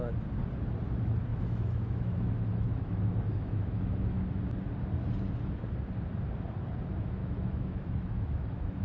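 Steady low rumble of road traffic across the water, with an engine drone that is strongest in the first half and eases off after.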